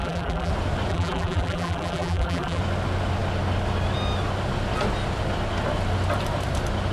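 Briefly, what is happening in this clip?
Heavy diesel machinery running steadily: a Cat log loader working its grapple beside a loaded logging truck.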